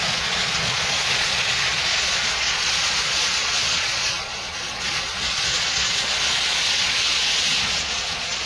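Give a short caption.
HO and N scale model trains running on the layout.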